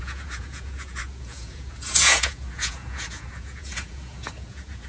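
Watercolour brush stroked across paper: faint soft brushing, with one clearer swish about two seconds in and a few fainter ones after it, over a low steady hum.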